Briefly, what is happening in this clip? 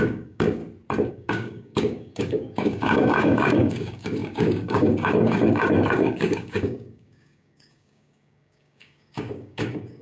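A long pestle pounding chutney paste in a stone mortar.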